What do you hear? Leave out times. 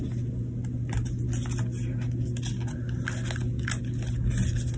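Sheet of paper rustling and crinkling in the hands as it is folded and creased, in many small crisp crackles and scrapes, over a steady low hum.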